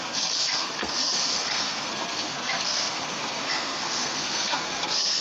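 A clock ticking about once a second, faint and steady. Soft hissy rustles come in between the ticks.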